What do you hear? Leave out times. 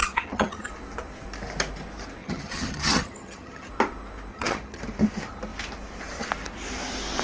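Power cords and their plugs being handled and lifted out of a cardboard box with styrofoam packing: irregular clicks, knocks and light clinks.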